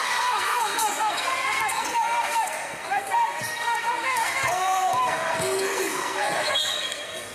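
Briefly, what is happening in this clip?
Basketball game on an indoor hardwood court: the ball bouncing and many short, quick sneaker squeaks, with a steady background of spectators' voices.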